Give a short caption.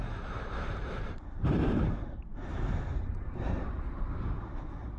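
A motorcyclist breathing hard and gasping after a crash, close to the helmet microphone.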